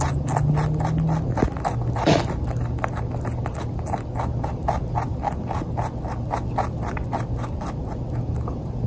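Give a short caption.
Pet rabbit chewing lettuce.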